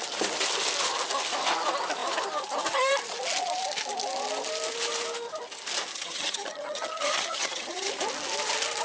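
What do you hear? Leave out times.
A flock of chickens clucking and chattering as they feed, many short calls overlapping.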